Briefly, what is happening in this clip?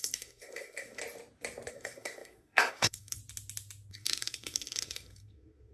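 Close crackling rustle of hands rubbing and handling things near the microphone, in several bursts.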